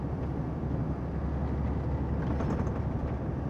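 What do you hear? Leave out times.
Interior of a semi-truck cab at highway speed on a wet road: a steady diesel engine drone with tyre and road noise.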